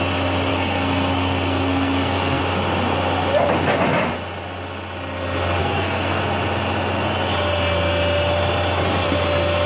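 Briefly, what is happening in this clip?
Komatsu tracked excavator's diesel engine running steadily as the machine crawls down off a lowboy trailer. Higher tones shift over the engine drone.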